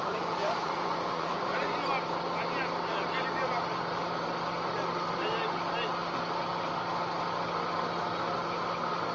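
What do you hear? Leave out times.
Small electric feed pellet mill running steadily under load while extruding feed pellets: a continuous machine drone with a strong low hum.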